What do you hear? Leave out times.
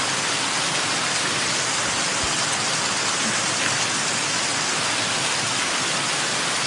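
A steady, even hiss like rain falling, unchanging throughout.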